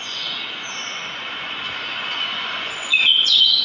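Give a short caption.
Birds chirping and calling, played through a smartphone's small speaker, over a steady high-pitched tone.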